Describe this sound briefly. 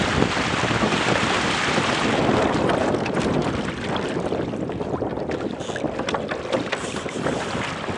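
Wind buffeting the microphone over water rushing and splashing along the hull of a Weta trimaran sailing at speed.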